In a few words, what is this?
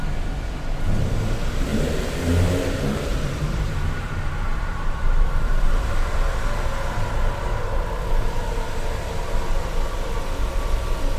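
vehicle engine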